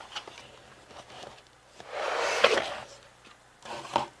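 A cardboard gift box being handled as it is unwrapped and opened. There is a brief scraping rustle about two seconds in, then a couple of light knocks near the end.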